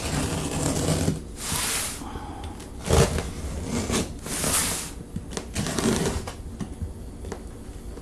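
Utility knife slicing through packing tape and plastic wrap on a cardboard box in several short cutting strokes, with a knock from the box being handled about three seconds in.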